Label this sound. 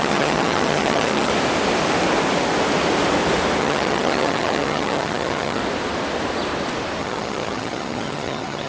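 ocean surf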